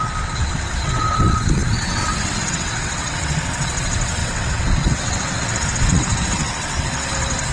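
Heavy earthmoving equipment's backup alarm beeping about once a second, three times in the first couple of seconds and then stopping, over the steady rumble of the machines' engines running.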